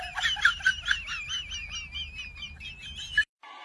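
High-pitched, cackling laughter: a fast run of giggles, about three or four a second, that cuts off suddenly near the end.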